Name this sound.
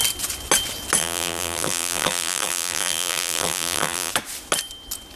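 hatchet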